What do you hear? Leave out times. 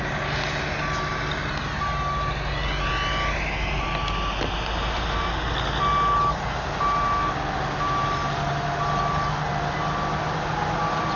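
Diesel engine of heavy earthmoving machinery running.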